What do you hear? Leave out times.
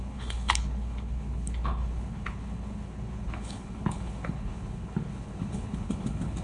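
A few sharp clicks of utensils against a glass bowl.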